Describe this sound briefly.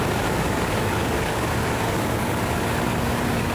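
Wind and road noise rushing past a motorcycle-mounted action camera at riding speed, with the engine's low drone underneath.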